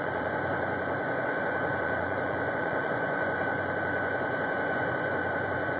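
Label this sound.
locomotive engine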